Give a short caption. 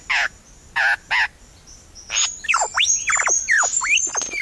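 Lyrebird singing close by.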